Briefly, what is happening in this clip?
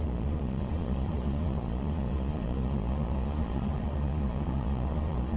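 Cabin noise of an E5 series Shinkansen running through a tunnel: a steady, loud rumble with a constant low hum.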